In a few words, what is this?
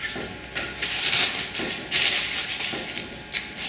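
paper rustling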